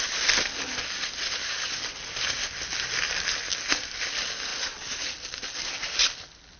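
Bubble wrap crinkling and rustling as hands pull it off a tin of airgun pellets, with a few sharper clicks among the crackle. It dies away shortly before the end.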